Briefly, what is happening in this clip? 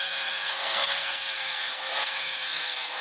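Handheld angle grinder running with a steady whine, its disc grinding the steel of a band saw blade at the blade's joint to finish it flush.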